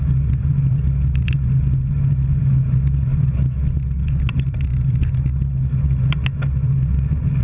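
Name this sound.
bicycle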